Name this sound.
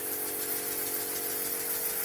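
steam engine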